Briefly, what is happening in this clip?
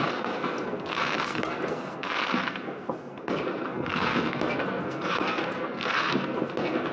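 Many fireworks going off across a city at once: a continuous rumble of distant bangs mixed with crackling.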